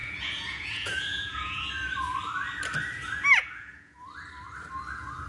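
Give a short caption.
Black-throated laughingthrush (Hong Kong poksay) singing: loud, clear whistled phrases of swooping notes.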